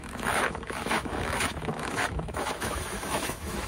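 Snow pusher with a wide plastic blade scraping and shoving through snow in a run of short, irregular strokes.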